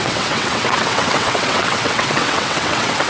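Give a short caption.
Rain falling steadily: an even hiss made of many small drop ticks.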